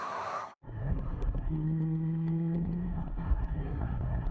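Inside the cabin of a 2013 Audi S4 at speed: a deep, steady rumble of road and engine noise, with a steady engine drone in the middle lasting about a second and a half. It begins abruptly under a second in, replacing an airy hiss.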